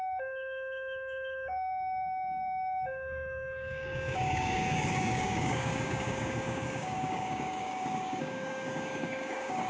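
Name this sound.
crossing alarm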